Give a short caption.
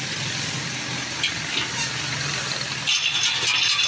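A vehicle engine idling steadily under people's voices, with scattered knocks and clatter of wooden stall frames being handled.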